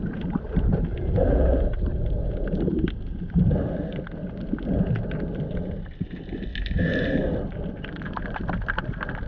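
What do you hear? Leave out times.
Muffled underwater rumble and sloshing of moving water, recorded by a camera held underwater, rising and falling in uneven surges with a few brief higher hissing patches.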